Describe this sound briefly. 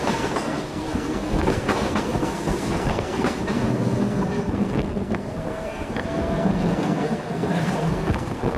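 St. Charles line streetcar, a vintage Perley Thomas car, running along its track, heard from on board: a steady rumble of steel wheels on rail with irregular clicks and knocks.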